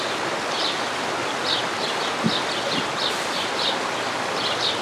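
Outdoor ambience: a steady hiss with short, high chirps from small birds repeating about twice a second.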